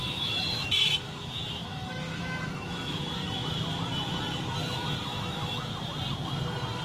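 A siren yelping in quick repeated up-and-down sweeps, about two a second, over a dense street din of traffic and crowd, with a short horn blast about half a second in.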